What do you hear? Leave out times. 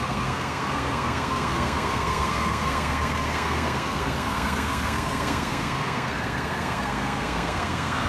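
Go-karts running on an indoor track: a steady loud drone.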